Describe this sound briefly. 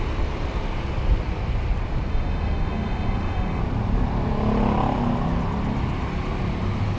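Motorcycle engine running at low city speed with road and traffic noise, its note rising as it picks up speed a couple of times.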